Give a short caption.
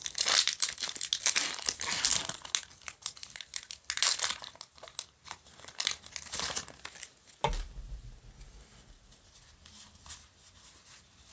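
Foil Yu-Gi-Oh! booster pack being crinkled and torn open.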